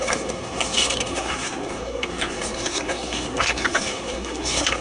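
Paper pages of a handmade journal being turned and handled: scattered soft rustles and flicks of paper, a few of them sharper about halfway through and near the end.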